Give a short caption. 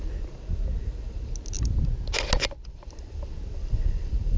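Ultralight spinning reel being cranked.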